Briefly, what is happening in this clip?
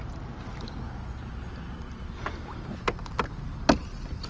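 Handling noise while a small largemouth bass is reeled up and swung out of the water on a spinning rod.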